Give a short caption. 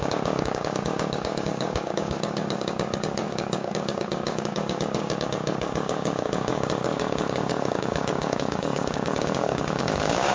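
Ice Master gas ice auger's small two-stroke engine running steadily at idle.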